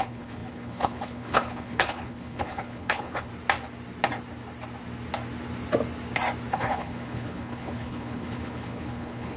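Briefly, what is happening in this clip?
Knife chopping pak choy on a plastic cutting board.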